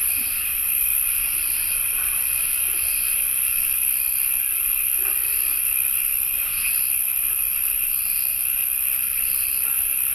Dogs barking, Frogs chirping, Bird sounds
Nantou County, Puli Township, 華龍巷164號, 19 April 2016, ~19:00